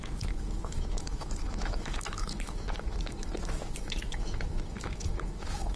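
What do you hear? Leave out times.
Close-miked chewing and biting of soft cocoa-dusted chocolate pieces, with many short wet mouth clicks and smacks throughout, over a faint low hum.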